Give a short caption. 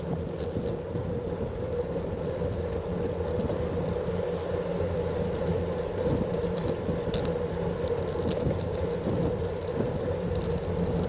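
Steady wind and road noise from a road bike riding at speed, picked up by a bike-mounted action camera.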